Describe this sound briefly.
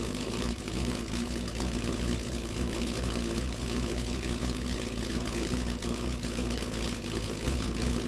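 Homemade pulse jet engine in a bottle running with a loud, steady low buzz from its rapid combustion pulses.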